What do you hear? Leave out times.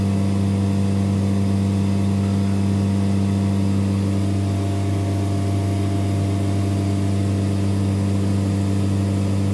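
Steady low hum of a Busch Mink claw vacuum pump running continuously, the pump that holds sheet down on the CNC router's vacuum table.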